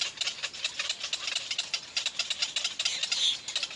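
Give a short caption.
Little egret chicks begging in the nest.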